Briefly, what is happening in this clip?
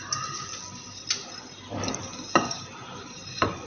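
Dry broken vermicelli being pushed from a glass bowl into a pot of boiling water: a soft rustle of the strands with about five short clinks and knocks of the bowl against the pot.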